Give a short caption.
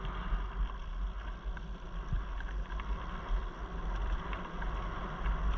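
Mountain bike rolling downhill on a loose gravel track: wind buffeting the microphone, with tyres crunching and the bike rattling over stones in many small knocks.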